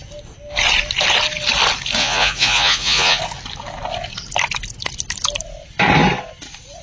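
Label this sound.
pouring water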